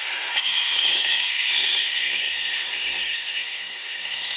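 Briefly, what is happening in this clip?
Scattered knocks and clanks of the steel flange and tools being handled and clamped in a bench vise.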